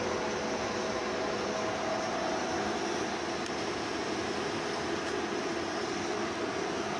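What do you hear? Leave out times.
Bullard Cutmaster 42-inch vertical turret lathe running with its table turning: a steady whir of motor and gearing that holds an even speed.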